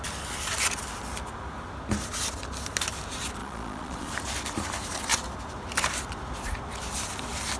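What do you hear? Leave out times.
Folded newspaper record sleeves rustling and crinkling as 7-inch 45 rpm singles are handled and pulled out, with scattered small clicks and taps.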